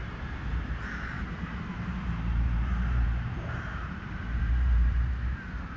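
Crows cawing a few times in the background over a loud, uneven low rumble of wind on the microphone. Near the end a faint thin tone slides downward in pitch.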